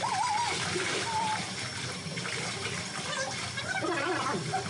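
Pool water splashing and trickling as people move about in it, with brief high voices calling out just after the start and again about four seconds in.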